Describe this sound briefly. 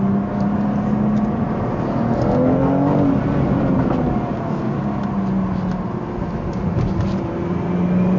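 BMW M240i's turbocharged B58 straight-six with a Scorpion resonator/OPF-delete exhaust, heard from inside the cabin, pulling hard under acceleration with heavy road noise.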